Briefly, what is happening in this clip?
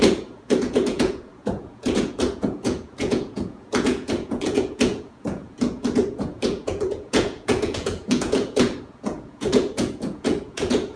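Five pumpkins of different sizes played by hand as drums: a bass drum line cadence split among the players, a fast, dense, unbroken rhythm of taps.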